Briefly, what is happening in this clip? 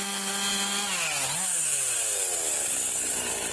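Two-stroke gas chainsaw running at high revs while cutting through a pine log.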